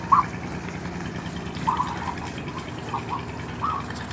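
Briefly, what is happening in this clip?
Young ostrich chicks giving short, scattered chirping calls.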